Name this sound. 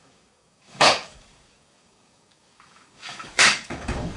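impact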